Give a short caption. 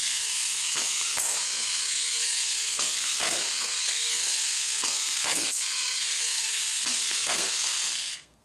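Electric airsoft barrel mechanism from a toy RC tank firing continuously: its small electric motor and gearbox run with a loud, steady whirring hiss and a held tone, broken by irregular sharp ticks.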